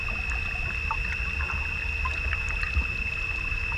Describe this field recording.
Exploración del pantano realizada con hidrófonos. Un zumbido agudo que parece provenir de la maquinaria situada en caseta junto a la orilla es el sonido más omnipresente bajo la superficie.